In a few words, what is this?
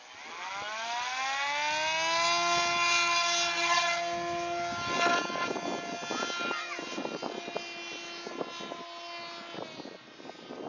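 model aircraft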